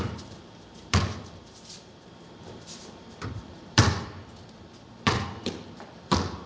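Basketball being shot and bounced: the ball hits the backboard and rim and bounces on the concrete court. There are about six sharp bangs at uneven intervals, each with a short ringing tail, and the loudest comes a little past halfway.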